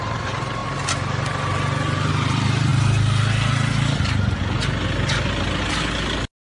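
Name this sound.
vehicle engine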